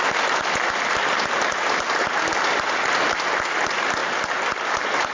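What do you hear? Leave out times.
Concert audience applauding: dense, steady hand-clapping throughout, with single sharp claps standing out close by.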